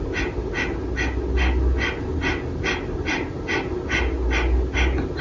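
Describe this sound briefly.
Breath of fire.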